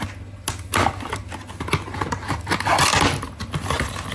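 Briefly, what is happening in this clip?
Hands handling and tearing open cardboard Kinder Surprise boxes, with sharp taps and clicks of card.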